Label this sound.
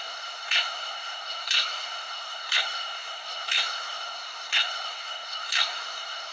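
clock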